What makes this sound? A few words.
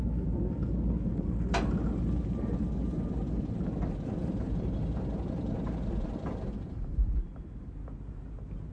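car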